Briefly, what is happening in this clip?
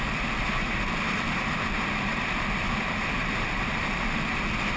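Wind rushing over a moving camera's microphone, mixed with the rumble of tyres rolling over a gravel road on a fast downhill run. The noise is steady and unbroken throughout.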